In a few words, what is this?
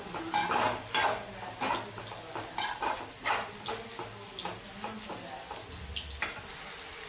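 pan stirring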